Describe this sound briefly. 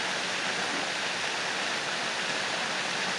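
Ornamental pond fountains: several jets of water falling back and splashing into the pond, a steady, unbroken rush of spray.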